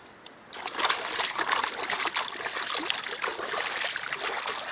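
River water splashing as a man standing in it scoops it up with his hands and throws it over himself, starting about a second in and going on without a break.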